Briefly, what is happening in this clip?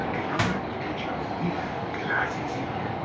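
Doha Metro train running through an underground tunnel, heard from inside the carriage: a steady running noise.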